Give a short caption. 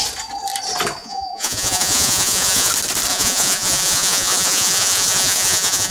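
Caged doves cooing in short low calls, repeated several times.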